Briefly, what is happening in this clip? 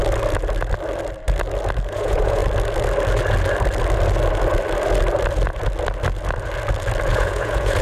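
Riding noise from a camera mounted on a mountain bike's front fork on a dirt trail: a constant low rumble of wind buffeting and vibration, tyre noise on dirt, and frequent short clicks and knocks from the bike bouncing over the rough ground.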